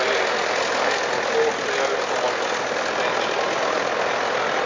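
Vintage tractor's Perkins diesel engine running steadily as the tractor drives slowly past, with other tractor engines idling behind it.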